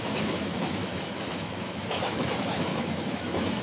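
Passenger train carriage running at high speed, heard from inside at an open window: a steady rumble and rush of wheels on rail, with a few sharp clicks as the wheels cross rail joints.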